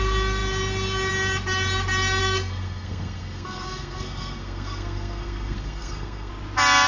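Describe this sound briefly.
Truck horns sounding long held chords over the low hum of slowly passing diesel trucks.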